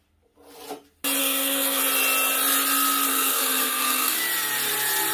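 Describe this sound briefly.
Handheld circular saw cutting along the edge of a thick ash slab.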